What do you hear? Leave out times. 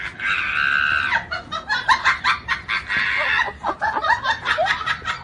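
A person laughing in quick repeated bursts, the dubbed soundtrack of a comedy clip.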